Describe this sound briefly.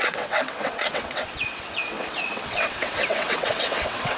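Long kitchen knife sawing through a whole plucked chicken on a stone slab, in two runs of quick, sharp back-and-forth strokes.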